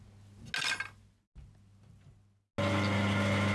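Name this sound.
metal tools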